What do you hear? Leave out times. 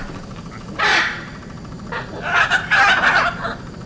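Hyacinth macaws calling.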